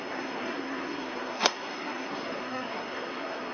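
A golf iron striking the ball on a fairway approach shot: one sharp crisp click a little under one and a half seconds in, over a steady low hum.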